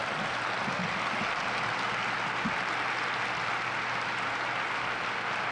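Audience applauding steadily at the close of a talk, heard fairly quietly in the hall.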